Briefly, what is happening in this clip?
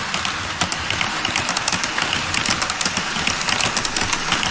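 HO scale model E5 series Shinkansen running across a model truss bridge.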